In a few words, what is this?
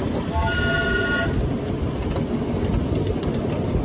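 miniature train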